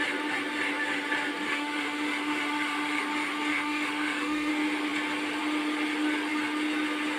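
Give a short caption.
Philips 750-watt mixer grinder motor running, worked on its pulse button.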